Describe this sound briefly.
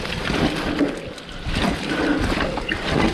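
Water sloshing and splashing close to the microphone, irregular and continuous.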